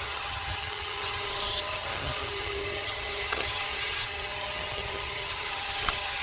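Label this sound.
spray can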